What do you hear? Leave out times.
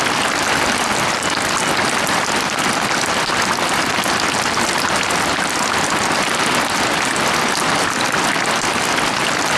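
Heavy rain falling steadily: a dense, even wash of sound peppered with countless sharp ticks of drops striking surfaces.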